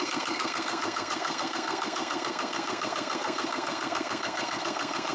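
1994 Polaris SL 750 three-cylinder two-stroke watercraft engine being cranked over by its electric starter for a compression test on the magneto-side cylinder. It gives a fast, even run of pulses that starts and stops abruptly, the engine turning over without firing, which builds the gauge to about 145 psi.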